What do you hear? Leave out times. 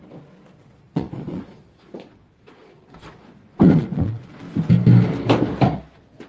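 Scattered knocks and bumps.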